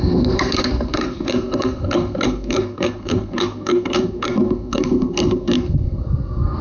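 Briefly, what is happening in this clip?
Helicoil thread-insert installation tool being turned out of a steel insert set in hardwood.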